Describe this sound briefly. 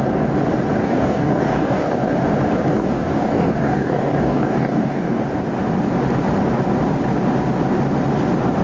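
Steady cabin noise of a jet airliner in flight: engines and air rushing past the fuselage, heard from a window seat.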